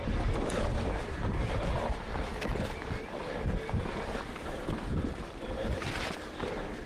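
Mountain bike ridden along a trail: wind buffeting the microphone, tyres rumbling over the ground, and the bike knocking and rattling over bumps every second or two.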